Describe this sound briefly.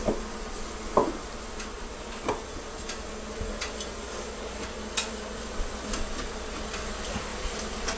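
Bee vacuum running steadily as honey bees buzzing in an opened ceiling hive are sucked through its hose.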